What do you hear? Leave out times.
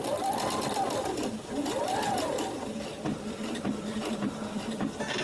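Sewing machine stitching a seam, its needle ticking rapidly.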